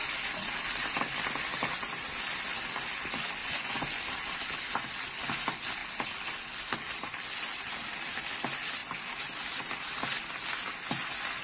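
Minced garlic and fresh Swiss chard leaves frying in hot oil in a pan: a steady sizzle with a few sharp crackles scattered through it.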